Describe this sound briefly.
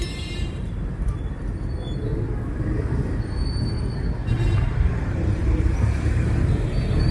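Street traffic under the elevated LRT-1 line: a steady low rumble of motor tricycle and jeepney engines, with high metallic squeals from train wheels on the track overhead.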